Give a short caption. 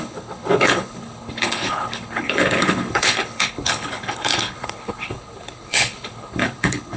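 K'nex plastic rods and connectors being handled and snapped together on a wooden table: irregular sharp clicks and knocks with short rustles of loose pieces.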